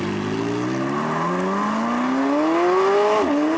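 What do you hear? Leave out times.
Supercar engines, Lamborghinis among them, accelerating hard one after another. Each engine climbs in pitch and drops back at every upshift, several times over.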